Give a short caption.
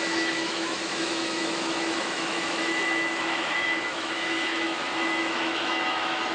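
Boeing 787-8 Dreamliner's GEnx-1B turbofan engines at taxi power.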